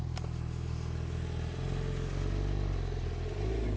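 Porsche 911 GT3 RS's naturally aspirated flat-six running at low speed, a steady low engine note that swells slightly past halfway as the car rolls by.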